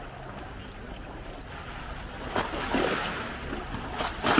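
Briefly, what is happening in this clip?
Small sea waves washing onto a pebbly shore, the wash swelling and falling back several times, with wind buffeting the microphone now and then.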